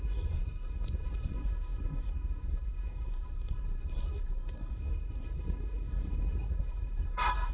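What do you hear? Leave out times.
Steady low rumble of a car driving through city traffic.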